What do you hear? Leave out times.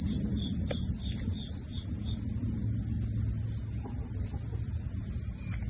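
A steady, high-pitched insect chorus, a continuous shrill drone of many crickets.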